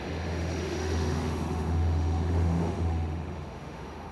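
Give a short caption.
A heavy vehicle's engine running as it drives past on the street.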